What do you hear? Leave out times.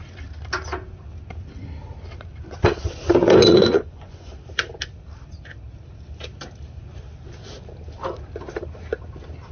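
Metal hand tools clinking and rattling, with scattered sharp clicks and a few louder bursts of clatter, as a wrench works on the bolts of a bracket under the car.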